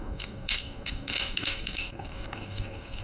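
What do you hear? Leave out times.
Metal spoon scraping pressed garlic off a stainless garlic press.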